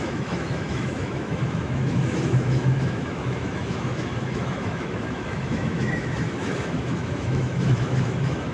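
Freight train of tank cars rolling past close by: a steady rumble and clatter of steel wheels on the rails. It grows louder about two seconds in and again near the end.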